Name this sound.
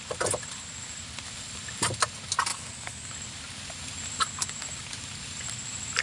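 fishing line handling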